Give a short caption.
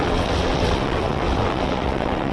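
Strong wind rushing over the microphone during a fast swoop landing under a parachute canopy, as the jumper skims in low over the grass.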